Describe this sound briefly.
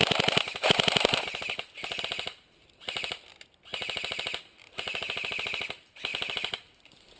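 Cyma electric blowback MP5 airsoft gun firing full-auto.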